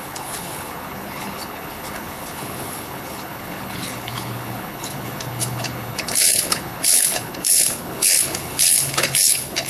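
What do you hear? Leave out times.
Hand ratchet wrench clicking in short strokes.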